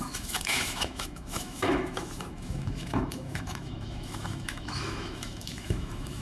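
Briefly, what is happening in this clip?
A deck of oracle cards being hand-shuffled.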